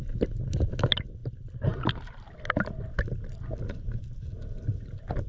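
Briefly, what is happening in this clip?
Muffled underwater rumble and gurgling of water moving past a waterproofed action camera, with scattered sharp clicks and knocks throughout.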